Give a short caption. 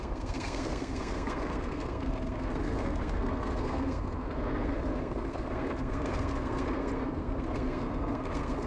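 Mountain bike descending a dirt singletrack: steady wind rush on the camera microphone over the rolling of knobby tyres, with frequent short clicks and rattles from the bike over bumps.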